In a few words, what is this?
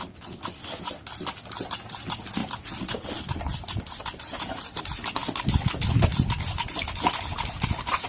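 dog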